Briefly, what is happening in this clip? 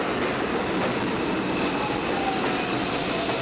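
New York City subway train running into the station alongside the platform, a steady loud rumble and rattle of wheels on rails with a faint high wheel squeal.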